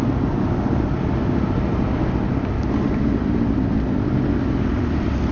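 Several motorcycle engines idling steadily together at a standstill, with no revving.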